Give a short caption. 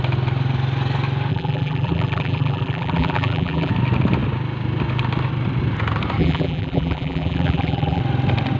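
Motorcycle engine running steadily while riding along a road, with wind buffeting the microphone.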